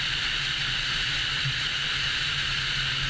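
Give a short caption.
Car driving at highway speed: a steady rush of wind and road noise over a low, even engine drone.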